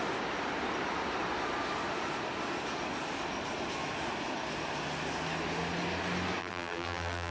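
Steady, loud rushing of wind and breaking sea surf, with a low hum joining about four and a half seconds in.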